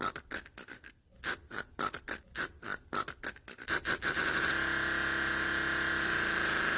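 A fast, irregular run of short sharp sounds, then, a little over halfway through, a pressure washer running steadily with its spray hissing.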